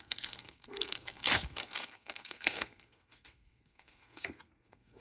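Foil wrapper of a Pokémon trading-card booster pack crinkling and tearing as it is ripped open, for about three seconds. Then quieter, with a few faint rustles as the cards are pulled out.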